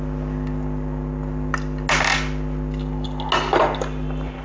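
A circuit board being handled and set down on a workbench: one sharp clack about halfway through, then a quick cluster of clicks and knocks about a second and a half later. A steady low electrical hum runs underneath.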